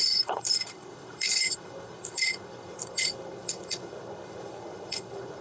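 Coffee beans dropped a few at a time into a ceramic dosing cup, giving short scattered clinks and rattles, about eight small bursts, as an 18 g espresso dose is weighed out.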